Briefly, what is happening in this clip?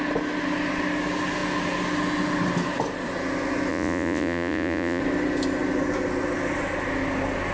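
Japa 700 firewood processor running steadily on its electric power pack, a constant mechanical hum.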